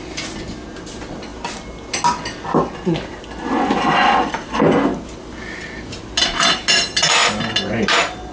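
Dishes clattering on a kitchen counter: dinner plates set down and knocked, with a brief scrape about three and a half seconds in and a quick run of clinks near the end.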